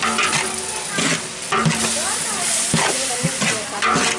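A long metal ladle stirring and scraping through tomatoes and mint leaves frying in oil in a large aluminium pot. A steady sizzle runs under repeated sharp scrapes and knocks of the ladle against the pot.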